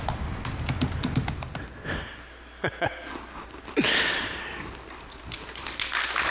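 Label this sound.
keyboard; applause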